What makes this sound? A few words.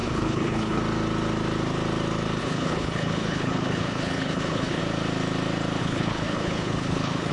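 lawn mower engine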